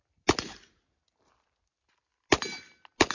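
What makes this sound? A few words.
rifle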